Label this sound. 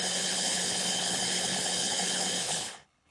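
food chopper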